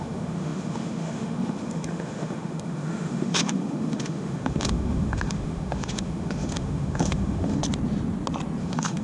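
Dendrobaena worms being chopped up for bait: a run of irregular crisp snips and crunches, one or two a second, with a few louder ones along the way.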